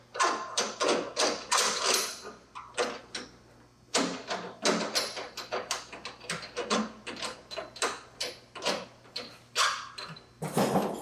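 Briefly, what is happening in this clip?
Metal tool clicking and knocking against the threaded spring-preload collar of a Strange double-adjustable coilover shock as it is turned to tighten the spring.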